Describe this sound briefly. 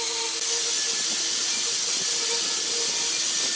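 Electric angle grinder with an abrasive disc running against the steel edge of a cut motorcycle brake disc.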